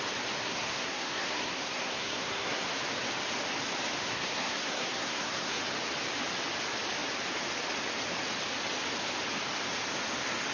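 Muddy floodwater rushing and foaming white down a narrow rock channel: a steady rush of white water from a creek in spate after heavy overnight rain.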